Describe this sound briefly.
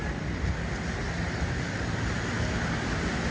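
Steady beach ambience: surf washing on the shore, with wind buffeting the microphone in a low, gusty rumble.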